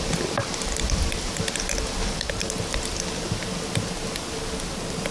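Ketchup squeezed from a plastic squeeze bottle into a frying pan: a sharp click about half a second in, then a run of small wet clicks and squelches that thin out after about three seconds, over a faint steady hum.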